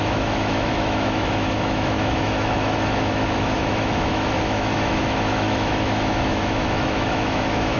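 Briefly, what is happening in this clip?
Honda Monkey's 125 cc single-cylinder engine running at a steady cruising speed, its note held even, under wind and road noise.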